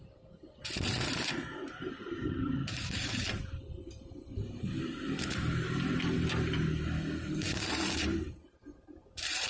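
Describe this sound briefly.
Stick (arc) welding electrode crackling and sizzling as it lays a bead across a gap in steel tubing.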